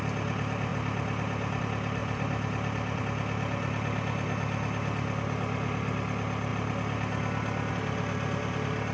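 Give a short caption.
Rice combine harvester's engine running steadily, heard close up from the operator's seat, with an even low hum.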